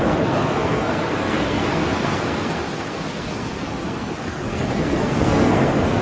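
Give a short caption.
Sea surf washing onto a sandy beach.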